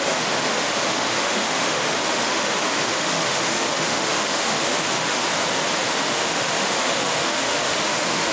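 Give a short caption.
Waterfall cascading over sloping rock slabs: a steady, even rush of falling water.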